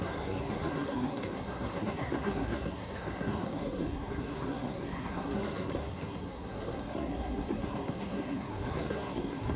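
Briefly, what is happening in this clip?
Freight train cars rolling past close by: a steady rumble of steel wheels on rail with clattering over the joints.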